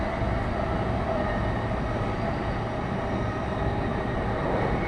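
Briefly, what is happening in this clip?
A JR East E233-1000 series electric train car with a Mitsubishi IGBT-VVVF drive running between stations, heard from inside the car.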